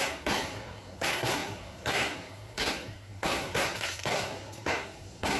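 Aerial fireworks bursting in quick succession: about a dozen sharp bangs, roughly two a second, each with a short echoing tail.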